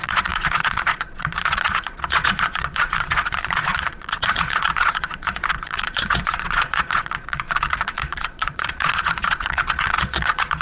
Sound effects > Objects / House appliances
Keyboard typing.
Me typing on my mechanical keyboard, slower at first, then faster. Recorded with the integrated microphones on a Zoom H5, stereo settings.
typing, keyboard